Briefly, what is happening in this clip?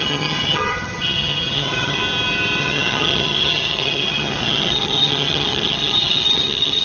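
Jammed road traffic with many vehicle horns honking over and over on top of a rumble of engines.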